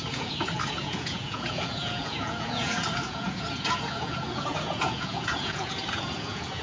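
Chickens clucking in the yard, with scattered small clicks and wet handling sounds as raw chicken drumsticks are worked by hand in a steel bowl.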